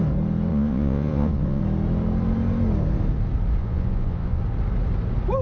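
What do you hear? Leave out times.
Dodge Durango SRT Hellcat's 6.2-litre supercharged Hemi V8 at full-throttle acceleration, revs climbing hard through two quick upshifts, heard through a cracked window.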